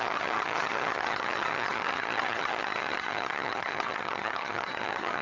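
Audience applauding, gradually dying down.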